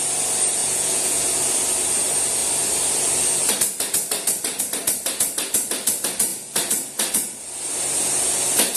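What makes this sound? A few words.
nail gun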